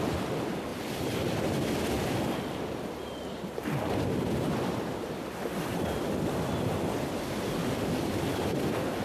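Waves washing ashore: a rush of surf that swells and fades every couple of seconds.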